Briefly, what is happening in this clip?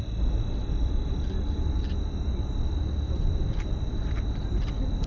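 Car driving at night, heard from inside the cabin.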